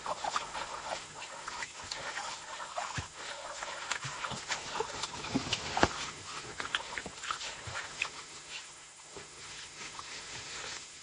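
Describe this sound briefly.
Water sloshing and splashing as a gold pan is swirled, tilted and dipped in a shallow stream to wash sediment off.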